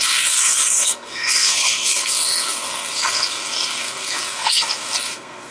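Garden hose spray nozzle spraying water over a freshly scaled black sea bass and a plastic cutting board, in bursts: a strong spray for about a second, a softer spray for several seconds, then another short strong burst. A sharp click comes near the end.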